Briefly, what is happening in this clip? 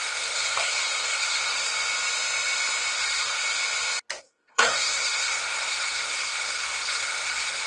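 Nardini Mascote metal lathe running under power while an insert turns a metal pin held in the three-jaw chuck: a steady machine whine made of several constant tones.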